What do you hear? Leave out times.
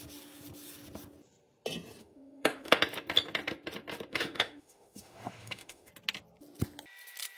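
A run of short kitchen refilling sounds: containers clinking and rubbing, and rattling crackles.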